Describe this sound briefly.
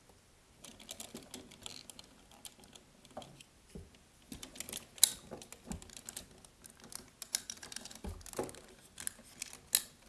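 Parts of a Power Rangers Legacy Collection Megazord and Dragonzord figure being handled and fitted together: irregular runs of clicks, clacks and rubbing as pieces are moved and snapped into place.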